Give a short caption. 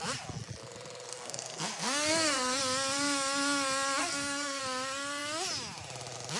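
Two-stroke chainsaw cutting firewood logs, its engine pitch rising and dipping again and again as it works through the wood.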